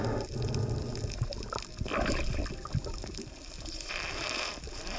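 Water sloshing and gurgling around a diver's camera at sea, swelling in washes about every two seconds.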